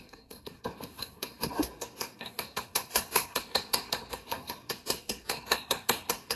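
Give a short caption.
A fork beating egg and milk together on a ceramic plate.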